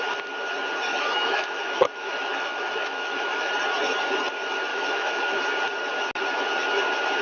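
Axial compressor rig, rotor and stator stage, running steadily at 75% of design speed: an even rush of air with a constant high whine on top. A light click about one and a half seconds in.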